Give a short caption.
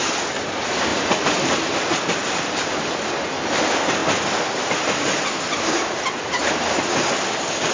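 A long freight train of autorack cars rolling past, its steel wheels rumbling and clattering steadily over the rails.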